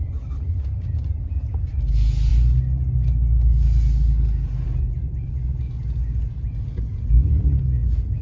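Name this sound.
car interior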